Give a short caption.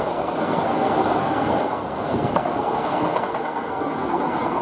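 Kintetsu 21000 series Urban Liner Plus limited express running through the station at speed without stopping.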